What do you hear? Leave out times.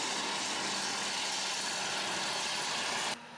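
Claas Jaguar 970 self-propelled forage harvester running flat out while chopping maize and blowing it into a trailer, mixed with a tractor engine pulling alongside: a loud, steady mechanical drone.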